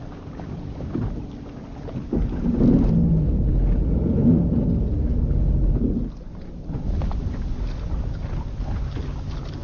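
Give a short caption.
A boat's engine running steadily under way.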